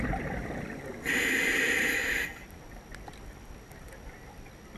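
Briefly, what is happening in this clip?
Scuba regulator breathing underwater: a hissing inhale.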